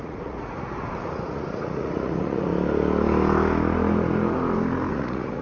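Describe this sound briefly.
Street traffic heard from a moving bicycle at night.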